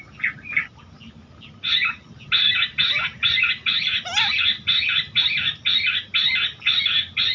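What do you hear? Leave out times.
Jungle bush quail calling.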